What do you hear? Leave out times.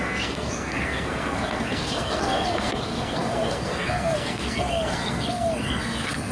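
Several birds chirping and twittering.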